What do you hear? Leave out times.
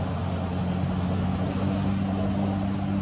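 Jet ski engine running steadily at speed while towing, with the rush of its wake and spray churning the water.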